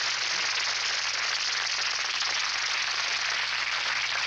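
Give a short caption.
Audience applauding, a steady even clatter of clapping.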